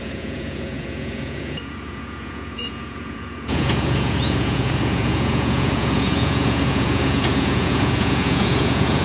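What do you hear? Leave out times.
Small Iseki Frontier combine harvester running as it cuts rice, a steady engine drone with a mechanical whir.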